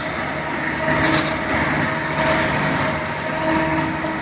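Wire mesh belt shot blasting machine running: a steady mechanical hum with a hiss over it.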